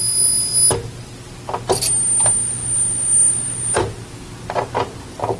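High-pitched squeal from the TV chassis's horizontal oscillator circuit, running well off its proper frequency. It cuts out with a click about half a second in, comes back briefly at a higher pitch, cuts out again with a sharp click, and returns at its first pitch near the end, with a few light clicks and taps from the chassis being handled.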